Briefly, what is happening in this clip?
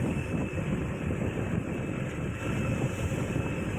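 Fishing trawler's inboard diesel engine running steadily under way, a continuous loud drone, mixed with wind and sea noise.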